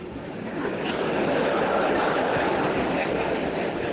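Live audience laughing and applauding, a dense crowd noise that swells over the first two seconds and then holds steady.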